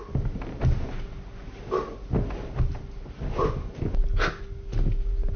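A person moving about in a small room: scattered knocks and thuds, with short breaths every second or two and a faint steady hum underneath.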